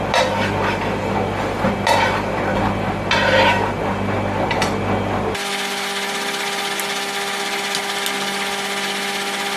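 Banana pancakes frying in a non-stick pan, with a few sharp clacks of a plastic spatula against the pan as they are turned in the first half. From about five and a half seconds in, a steadier, brighter sizzle with occasional crackles as fresh batter cooks.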